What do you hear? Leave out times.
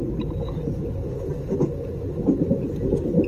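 Passenger train running, heard from inside the car.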